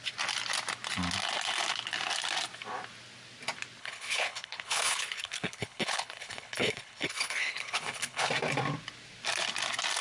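Thin clear plastic bag crinkling in several bursts with short pauses, as hands open it and work a small figure out of it.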